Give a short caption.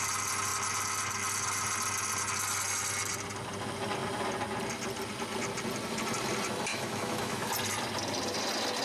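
Bench drill running at 620 RPM, driving an HRC89 cobalt step drill through thin mild steel sheet: a steady motor hum with scraping cutting noise and a rattle from the drill's guard.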